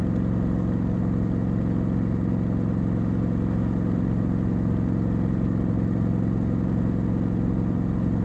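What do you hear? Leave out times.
Triumph Scrambler motorcycle engine running at a steady cruise, its note holding one even pitch throughout.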